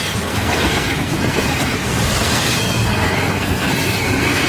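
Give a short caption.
Double-stack intermodal container train of well cars passing at speed: a steady rumble of steel wheels on rail, with a repeating clickety-clack as the wheel trucks cross rail joints.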